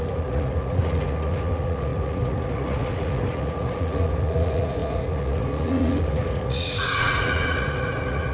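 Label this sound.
locomotive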